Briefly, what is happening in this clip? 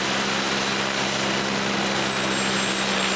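Westland Wasp helicopter's Nimbus turboshaft and rotor running steadily as it hovers and settles onto grass, with a high turbine whine over the rotor's drone.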